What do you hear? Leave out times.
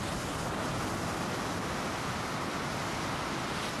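Steady roar of ocean surf breaking on a beach, with wind rumbling on the microphone.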